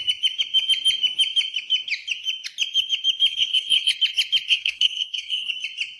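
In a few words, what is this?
cockatiel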